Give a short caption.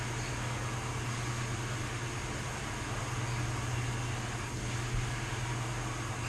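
Steady drone of household machines running together (a clothes washer and dryer, a 3D printer and a sump pump), dominated by a constant low hum.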